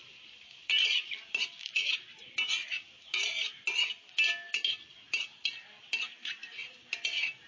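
A flat metal spatula scraping and clinking against a large metal kadai, stirring bay leaves in hot oil. The strokes start about half a second in and come about twice a second, some with a short metallic ring.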